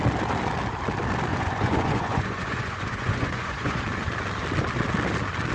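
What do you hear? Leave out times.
Passenger train running at speed, heard from on board: a steady rush of wheels on the track and wind noise.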